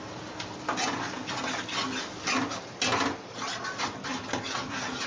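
Spatula stirring and scraping thick tomato masala in a nonstick kadhai: a run of scrapes, about two a second, starting about a second in.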